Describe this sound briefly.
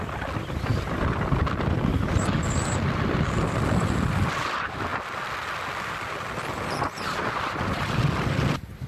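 Strong mountain wind blasting against the microphone, a loud, unbroken rush of noise.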